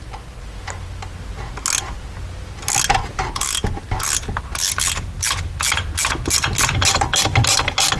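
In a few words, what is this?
ratchet wrench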